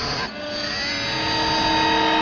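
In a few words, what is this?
CNC mill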